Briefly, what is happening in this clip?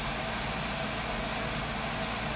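Steady drone of a single-engine propeller airplane's piston engine in level cruise, heard from a camera mounted on the airframe, with rushing wind noise over it.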